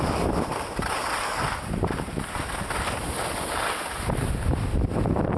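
Wind buffeting the microphone of a camera carried by a skier moving downhill, with skis scraping and chattering over packed snow.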